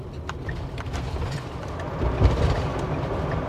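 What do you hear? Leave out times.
Engine and road noise heard from inside a vehicle's cab as it climbs a freeway on-ramp and merges.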